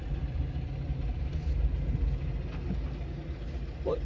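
Car engine and road noise heard from inside the moving car: a steady low rumble that eases slightly toward the end.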